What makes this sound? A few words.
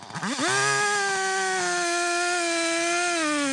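chainsaw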